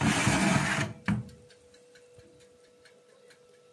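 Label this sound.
baking tray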